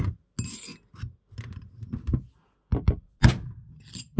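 Hammer tapping a steel punch against the back of a Mariner 20hp outboard's prop shaft oil seal, trying to drive it out of the propeller shaft carrier. About a dozen irregular metallic taps, some ringing briefly, the loudest about three seconds in. The seal is stuck fast, corroded in behind.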